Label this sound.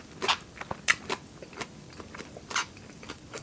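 chewing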